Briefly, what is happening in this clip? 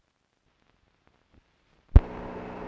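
A silent film soundtrack with faint crackles.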